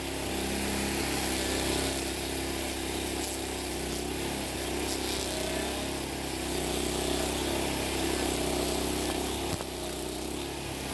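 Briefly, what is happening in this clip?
Honda GX390 single-cylinder engine on a homemade stump grinder running hard as its cutter wheel chews into a birch stump, wood chips spraying.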